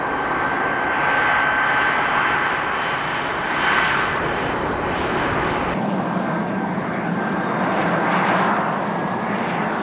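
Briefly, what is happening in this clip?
T-38 Talon jet trainer's turbojet engines running on the ground, a steady loud rush with a high whine.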